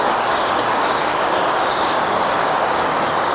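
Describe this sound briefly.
Many short, high bird chirps over a steady outdoor hiss.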